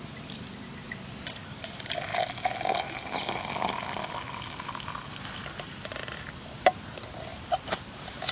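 Water poured into a stainless steel tumbler, with a rising pitch as it fills, then a few sharp metal clinks. A high buzzing trill sounds in the background twice.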